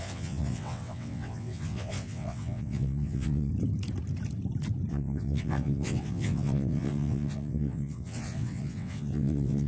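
Wind on the microphone and sea water lapping at a small outrigger canoe, with splashing and dripping as a wet fishing handline is hauled in hand over hand.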